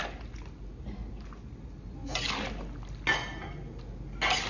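Metal spatula scraping and stirring through beef stir-fry in a wok: four brief strokes with near silence between them.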